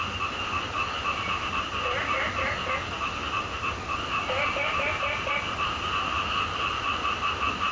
中路坑溪, 桃米里 Puli Township - Stream and Frog Sound
Stream, Frog Sound, late at night
Zoom H2n MS+XY